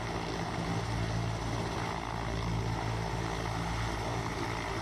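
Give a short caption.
Indian Air Force Mi-17 helicopter running on the ground, its twin turboshaft engines and rotors making a loud, steady roar that does not change throughout.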